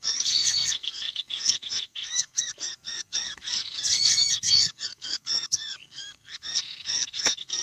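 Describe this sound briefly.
Bird-lure recording mixing several small songbirds at once: a chattering sirtu, a noisy sogok ontong and the pinched distress calls of a black-naped monarch. The rapid, high, overlapping chirps repeat without let-up and break off in short gaps. It is a noisy 'bird caught' mix, used to draw wary small birds down to a trap.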